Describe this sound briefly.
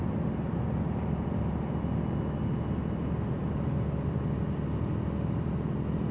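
Car ferry's engine running steadily under way, a constant loud drone.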